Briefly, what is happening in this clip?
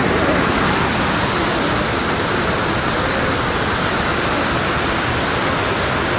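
Steady rush of a waterfall: an even wash of falling water with no pauses or changes.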